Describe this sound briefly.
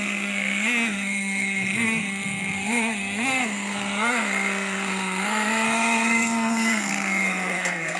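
Team Associated MGT 3.0 RC monster truck's small nitro engine buzzing.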